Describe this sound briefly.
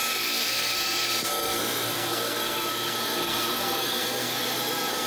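Dyson V11 Animal cordless stick vacuum running on carpet, picking up spilled cream of wheat. It comes on suddenly and holds a steady whine with several fixed tones.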